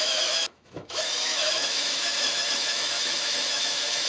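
Cordless drill with a large bit boring a hole through plywood: a steady motor whine that stops briefly about a second in and then runs on.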